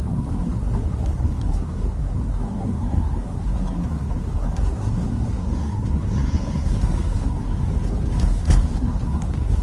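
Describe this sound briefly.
Steady low rumble of road and engine noise heard from inside a moving car's cabin.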